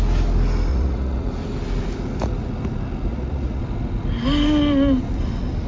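Steady low rumble of a Vauxhall car being driven, heard from inside the cabin. A person says a single word near the end.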